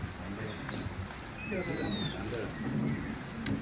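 A bird calling faintly: a falling whistled call about halfway through, over faint indistinct voices, with a sharp click near the end.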